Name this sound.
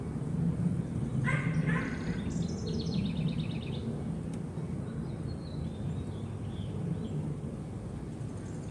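bird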